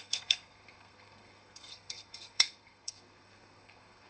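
Metal fork clinking against a small ceramic bowl as beaten egg is scraped out into a mixing bowl: a quick run of taps in the first half-second, then a few scattered clinks, the sharpest about two and a half seconds in.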